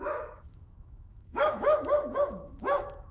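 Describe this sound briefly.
A dog barking repeatedly: single barks and quick runs of several barks in a row, with short pauses between them.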